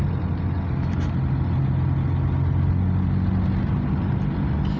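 Car engine running steadily as the car climbs a steep hill road, heard from inside the cabin, with a low hum and road noise.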